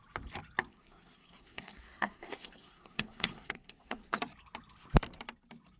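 Irregular sharp clicks and taps of a screwdriver prying plastic push clips and wire clips loose around a car radiator and its fan shroud. The sharpest click comes a little past four and a half seconds in.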